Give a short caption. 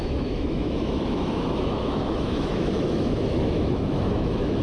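Waves breaking on a sandy beach, mixed with steady wind rumble on the microphone: a continuous rushing noise.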